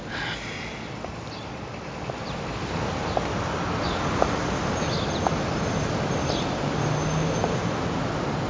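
Outdoor street ambience: a steady hum of traffic that grows louder about two and a half seconds in, with a few faint bird chirps.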